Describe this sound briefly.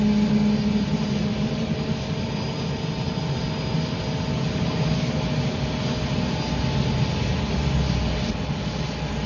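UH-1 'Huey'-type helicopter's turbine engine spooling up on the ground.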